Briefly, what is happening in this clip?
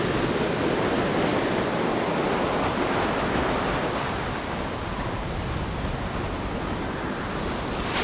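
Ocean surf breaking and washing up a sandy beach: a steady rushing wash that swells with each incoming wave, several times, and eases between them.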